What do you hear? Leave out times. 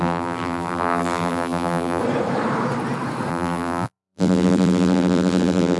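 A steady mechanical rumble.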